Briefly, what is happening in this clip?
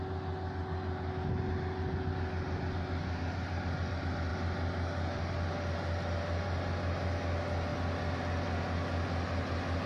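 Tractor diesel engines running hard under load with a fast, steady low firing beat, from a Massey Ferguson 375 towing another tractor by chain through sand.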